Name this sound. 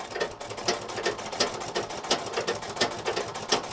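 sewing machine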